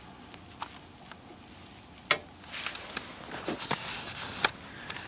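Handling noise from a camera being swung around, with rustling of insulated camouflage clothing and scattered small clicks and knocks; one sharp click about two seconds in is the loudest, and a run of shorter clicks and rustles follows before it settles.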